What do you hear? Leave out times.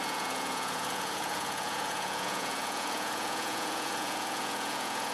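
Small generator gas engine running steadily on natural gas fed through a conversion kit regulator, whose mixture screw is being set for best running.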